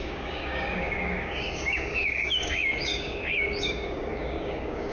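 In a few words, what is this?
bird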